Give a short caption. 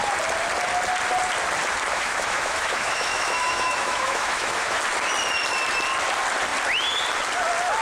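Theatre audience applauding steadily after a concert.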